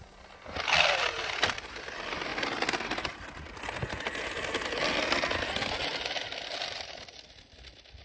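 Traxxas X-Maxx RC monster truck driving on grass, its brushless electric motor whining up and down in pitch, with rattling and clicking from its damaged differential crown and pinion gears. It starts loudly about a second in and fades near the end.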